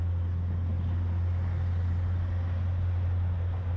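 Motorboat engine running steadily, a constant low drone, with the rush of water and wind over it.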